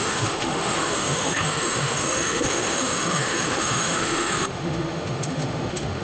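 Black+Decker heat gun blowing hot air, a steady hiss, as it shrinks PVC wrap onto a battery pack; it stops abruptly about four seconds in. Then a few faint snips of scissors trimming the wrap.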